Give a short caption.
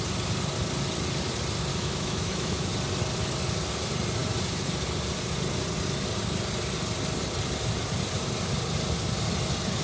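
Boat engine running steadily, a low rumble under a constant rushing hiss.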